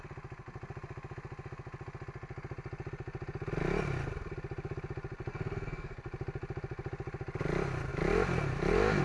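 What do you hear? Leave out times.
KTM Duke single-cylinder motorcycle engine idling and revved in a dozen or so short throttle blips, each rising and falling in pitch.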